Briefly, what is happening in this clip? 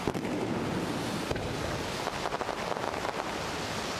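Fireworks display: a steady barrage of launches and shell bursts, many bangs over a continuous hiss and crackle.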